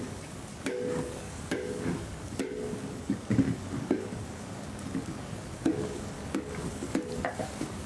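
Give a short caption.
A metal ladle scrapes and knocks against a large wok while belacan (shrimp paste) and lemongrass fry with a steady sizzle.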